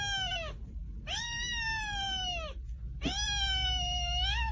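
Kitten meowing: three long, drawn-out meows, each sliding down in pitch.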